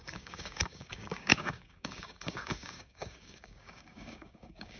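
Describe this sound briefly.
Cardboard perfume box and its card insert being handled: scraping and rustling with many sharp clicks as the bottle is worked out of the insert.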